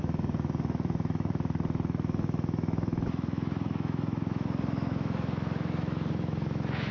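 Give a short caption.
Motorcycle engine running steadily while being ridden, its firing pulses fast and even.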